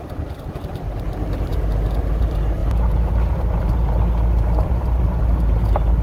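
Steady low rumble of an RV driving slowly on a gravel road: engine and tyre noise heard from inside the cab.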